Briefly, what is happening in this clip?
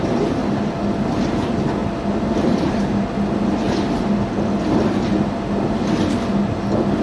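Front-loading washing machine running a wash cycle.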